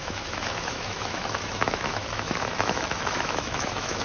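Steady rain falling on hard paved surfaces, an even hiss with many close drops ticking and splattering.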